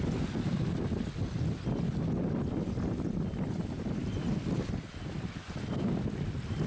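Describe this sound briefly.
Wind buffeting the microphone in a steady low rumble, over small waves lapping at the water's edge.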